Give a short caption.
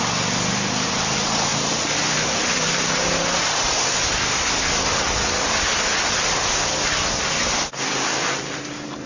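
Steady rushing hiss of skis sliding over granular spring snow while skiing downhill, mixed with wind on the microphone.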